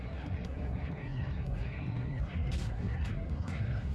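Several birds calling, short overlapping chirping and squealing calls that bend up and down in pitch, over a steady low rumble. There is one brief sharp noise near the middle.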